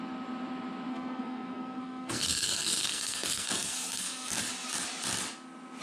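Arc welder welding the car's steel firewall and Z-bar, a crackling hiss of the arc. It is quieter at first, louder from about two seconds in with a few short breaks, and stops about five and a half seconds in, over a steady hum.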